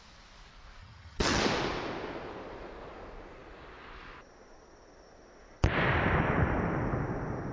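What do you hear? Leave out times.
Firework rocket.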